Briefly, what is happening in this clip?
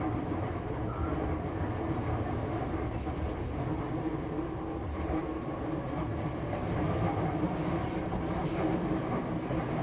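Interior running noise in the motor coach of a Class 313 electric multiple unit with GEC traction equipment: a steady rumble and hum under way.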